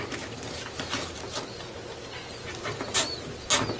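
Plastic poly deco mesh rustling and crinkling as it is gathered and bunched by hand, quiet, with a few short sharp crinkles in the last second or so.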